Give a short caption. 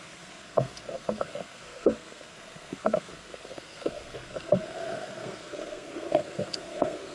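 Muffled underwater sounds from a diver moving through submerged reed stems.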